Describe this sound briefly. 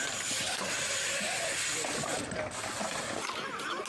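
BMX bike rolling on skatepark concrete, its rear hub ratchet clicking, with a few scattered clicks and knocks from the bike.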